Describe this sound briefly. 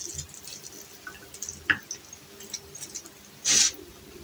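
Close-miked eating sounds: crisp layered flatbread torn by hand and dipped in curry, with wet chewing and mouth clicks coming as irregular short crackles and ticks. A faint steady hum runs underneath.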